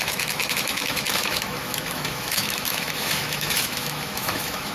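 A plastic bag crinkling and rustling as grated cheese is shaken out of it into a bowl. There is a dense crackle for about the first second and a half, then sparser crackles.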